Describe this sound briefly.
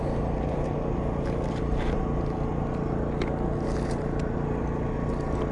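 A steady mechanical hum at a constant pitch, engine-like, with a few light clicks over it.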